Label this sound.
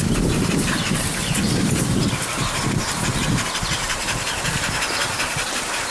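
dog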